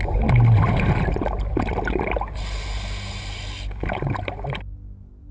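Underwater water noise with the gurgle and crackle of scuba divers' exhaust bubbles, gradually fading. About four and a half seconds in it cuts off to a faint low hum.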